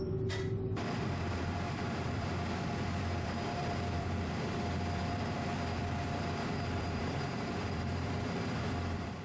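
Small passenger ferry under way: a steady low engine drone with the rush of water from the bow wave and wake along the hull. It comes in suddenly about a second in.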